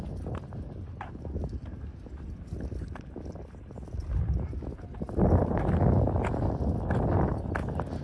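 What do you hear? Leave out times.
Footsteps on asphalt and people talking.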